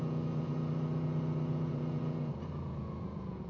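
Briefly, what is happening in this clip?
Yamaha MT-10's crossplane inline-four running through an Akrapovic exhaust, pulling up through the revs and holding them.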